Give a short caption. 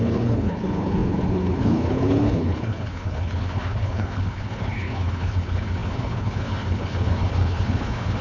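A 1976 Ford F-150 pickup's engine revving hard, its pitch rising and falling again and again as the truck churns through a mud pit.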